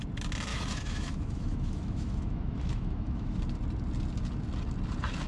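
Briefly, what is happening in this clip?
Plastic meal container and zip-top bag crinkling as a frozen meal is tipped from one into the other.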